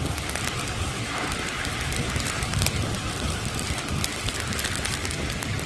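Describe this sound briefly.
Open flames burning the front of a plastic toy car: a steady rush with scattered small crackles and pops.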